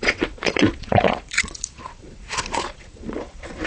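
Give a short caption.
Close-miked crunching and chewing of a crumbly rice-oat chocolate-chip cookie, with repeated crisp crackles of bites breaking down in the mouth.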